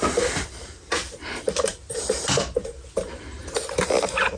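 Scattered light clicks and knocks of handling noise as the camera is moved and repositioned.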